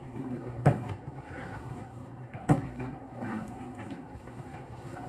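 Metal ladle stirring soup in a stainless steel pot, knocking against the pot twice about two seconds apart, over a steady low hum.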